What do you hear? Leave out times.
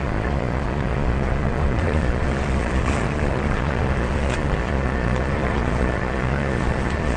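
Steady low rumble of ship engines running, with a faint steady whine above it and a few light clicks.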